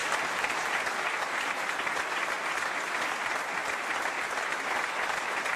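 Audience applauding steadily in a hall, a dense sustained clapping from a large seated crowd.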